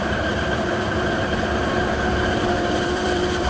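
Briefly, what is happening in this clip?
Forage harvester and tractors running under load while chopping maize.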